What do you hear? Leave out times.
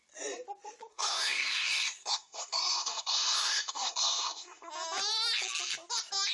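An infant laughing hard, a string of high-pitched laughing bursts with breathy gasps between them.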